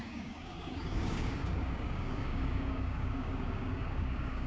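Volvo truck's diesel engine starting, building over about a second into a steady low idle, heard from inside the cab.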